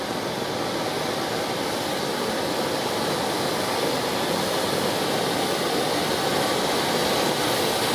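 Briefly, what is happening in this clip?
Zink Supervulkan No. 1 ground fountain firework burning: a steady hissing rush of sparks that grows gradually louder throughout.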